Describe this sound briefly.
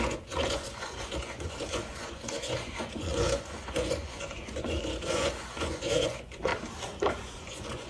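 Hand brace turning an auger bit into a wooden board: the bit scraping and shaving through the wood, swelling and fading over and over as the crank goes round.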